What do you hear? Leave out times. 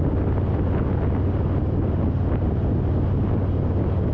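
Wind rushing over the microphone with the steady low rumble of a Harley-Davidson Road Glide's V-twin engine, cruising at an even speed.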